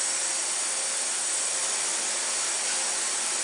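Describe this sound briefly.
DMG DMU 50 five-axis vertical machining center running a machining cycle: a steady mechanical running noise with a few steady tones.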